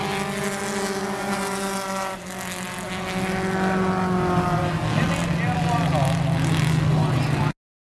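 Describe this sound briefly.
Several four-cylinder stock car engines running on a short oval track, their pitch rising and falling as cars pass.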